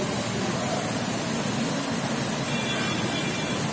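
Steady hiss of background noise with no distinct event, and a few faint high tones for about a second near the end.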